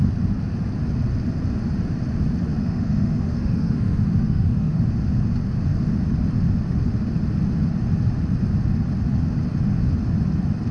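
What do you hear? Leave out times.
Steady low rumble of a jet airliner's cabin in flight, engine drone and airflow noise heard from a window seat.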